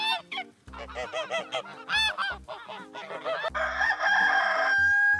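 Greylag geese honking in a run of repeated calls, then a rooster crowing one long, held crow about three and a half seconds in.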